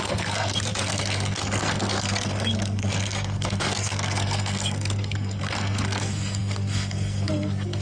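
Crinkling and rustling handling noise, such as plastic packaging, a bag or clothing being handled close by, with many scattered small clicks, over a steady low hum.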